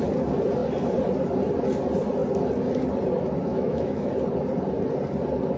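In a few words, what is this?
canvas spinner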